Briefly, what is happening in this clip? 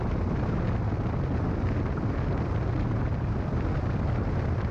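Kia Sportage Eco-Hybrid diesel SUV on the move in three spliced shots.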